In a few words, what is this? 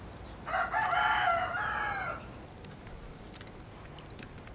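rooster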